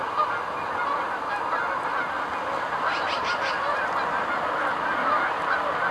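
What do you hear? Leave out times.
A large flock of geese honking continuously, many calls overlapping into a steady chorus.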